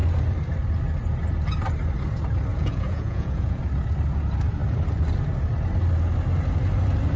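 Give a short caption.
A 4×4 jeep's engine runs steadily under load, heard from inside the cab as it drives along a rough dirt track.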